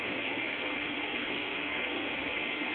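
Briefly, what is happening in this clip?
Steady faint background hiss with a low hum.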